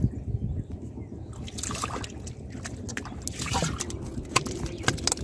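Catfish thrashing in shallow muddy water, with irregular splashes, slaps and drips.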